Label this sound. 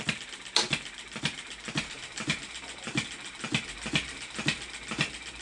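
model engine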